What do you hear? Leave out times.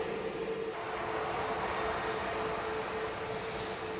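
Airbus A320neo's CFM LEAP-1A turbofans running at low thrust as the airliner taxis: a steady whine over a rushing hum.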